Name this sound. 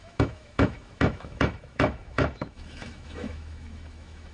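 wood knock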